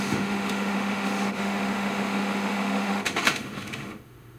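HP DeskJet 2130's paper-feed motor and mechanism running with a steady hum for about three seconds. A few clicks follow, and it winds down and stops about four seconds in. It is a colour-copy cycle that ends in an error, which the owner puts down to poorly cleaned pick rollers or a fault in the mechanism.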